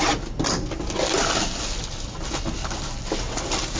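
Clear plastic shrink wrap being torn and peeled off a trading-card box: crinkling and tearing, loudest in the first second and a half, then quieter rustling as the wrap is pulled away.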